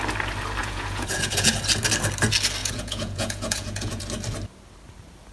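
A spoon scrapes and clicks against a small mesh strainer as miso is worked through it into a simmering pot, over a steady low hum from the induction hob. The sound stops abruptly about two-thirds of the way through, leaving faint room tone.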